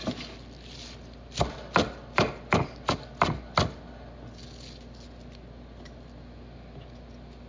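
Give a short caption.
Knife chopping fresh spinach on a wooden cutting board: a few separate chops.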